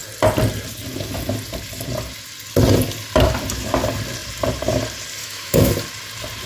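Diced raw potatoes dropped by hand into hot melted butter in a stainless steel pot, sizzling in the fat. Several knocks as handfuls of pieces land, the loudest about two and a half and five and a half seconds in.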